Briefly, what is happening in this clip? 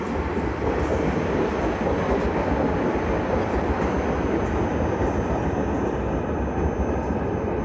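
A passenger train rolling past close by, its wheels rumbling on the rails.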